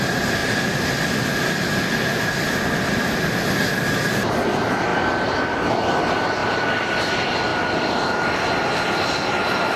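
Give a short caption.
F-16 fighter jets' turbofan engines running at taxi power: a steady high whine over a constant rush of jet noise.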